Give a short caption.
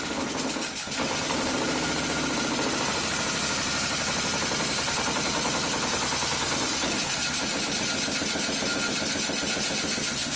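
A few light clicks and taps.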